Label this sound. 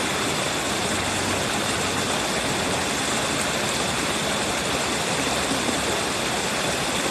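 stream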